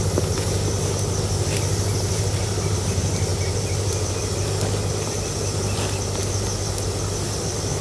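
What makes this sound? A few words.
insects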